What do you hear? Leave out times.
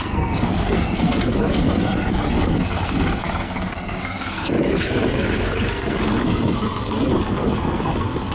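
Diesel tractor engine running steadily.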